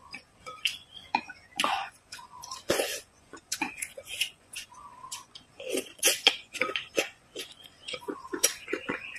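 Close-miked eating: wet chewing, smacking and slurping of food, with irregular short clicks of a wooden spoon and chopsticks against a glass bowl of broth.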